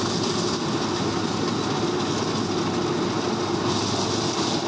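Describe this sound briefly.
Yanmar YH850 rice combine harvester running while harvesting, its diesel engine and threshing machinery making a loud, steady mechanical din.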